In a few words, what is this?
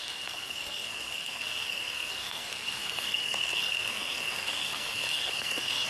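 insect chorus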